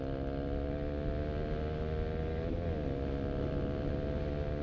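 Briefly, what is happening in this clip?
Dirt bike engine heard up close from on the moving bike, revving up through the gears: the pitch climbs.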